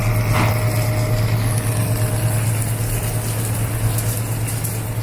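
Marinated fish frying in oil on a large flat griddle (tawa): a continuous sizzle over a steady low hum of kitchen equipment.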